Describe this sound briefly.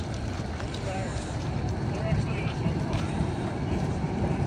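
Berlin tram rolling past close by, a low rumble that slowly grows louder, with the voices of passers-by in the background.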